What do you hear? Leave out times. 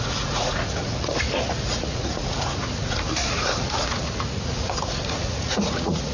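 Steady low hum and hiss with scattered light clicks and knocks.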